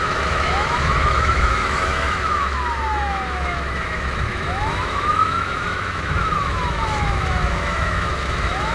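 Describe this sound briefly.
Fire truck siren wailing.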